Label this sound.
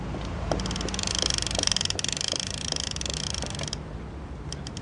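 clicking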